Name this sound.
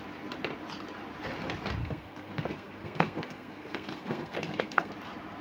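plastic toys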